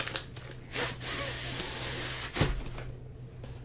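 A rolled diamond-painting canvas sliding out of a cardboard tube, a rustling, scraping slide, with a dull thump a little past halfway.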